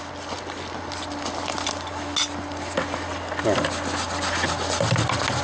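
Dishes and cutlery clinking and knocking as food is handled and set out. There is a sharp knock about two seconds in and a quick run of clicks near the end.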